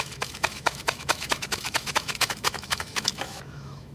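Plastic rice roll shaker (sushi roll shaker) shaken rapidly by hand with rice, fillings and nori inside, knocking in a fast, even rhythm of several clicks a second. The knocking stops near the end.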